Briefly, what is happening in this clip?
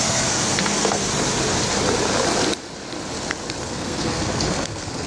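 Steady hiss of rain and traffic on a wet street, with a few short sharp knocks.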